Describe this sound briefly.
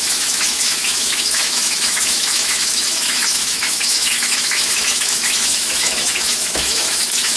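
Banana pieces frying in hot oil in a wok: a steady sizzle full of fine crackles.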